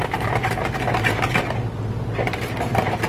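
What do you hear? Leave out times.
Wire whisk beating a yogurt, sugar and oil batter in a bowl: a fast, rhythmic clicking and swishing of the wires against the bowl.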